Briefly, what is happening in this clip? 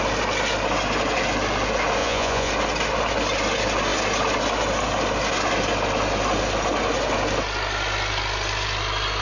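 IMT 577 tractor's diesel engine running under load while it drives a Maschio rotary power harrow through ploughed soil.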